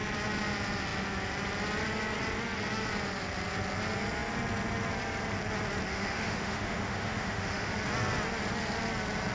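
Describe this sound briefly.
DJI Phantom 2 quadcopter's electric motors and propellers whining steadily, heard from the camera mounted on the drone; the pitch wavers up and down as the throttle changes.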